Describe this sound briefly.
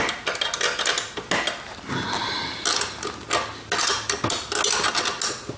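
Quick, irregular metallic clicks and clinks of a hand tool working the rear axle chain adjuster of a mini bike as the chain tension is set.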